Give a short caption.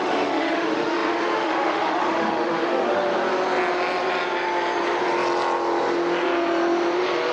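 A pack of stock cars racing together, several engines running hard at once in a steady, continuous din whose pitch wavers as the cars lap and pass. Heard through a camcorder's built-in microphone.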